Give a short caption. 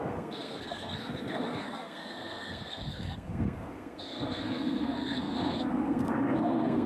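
Yakovlev Yak-130 jet trainer's twin turbofan engines as it flies aerobatics overhead.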